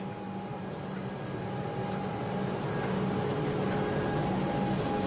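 Comeng electric suburban train moving slowly along the platform: a steady running hum with a few held tones from its motors, over the rumble of the wheels, growing slightly louder.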